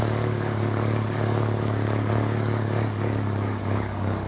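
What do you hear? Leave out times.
Heavy military semi truck's diesel engine pulling steadily under load, a deep constant drone, mixed with the rough clatter of a manure spreader running and throwing manure.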